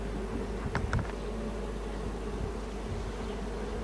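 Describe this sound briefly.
Honeybees humming steadily on a comb frame lifted out of an open hive.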